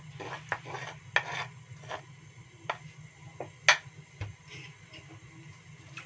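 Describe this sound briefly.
Kitchen clatter of a pan lid and a spatula against a wok while the greens in it are stirred: scattered clinks and knocks.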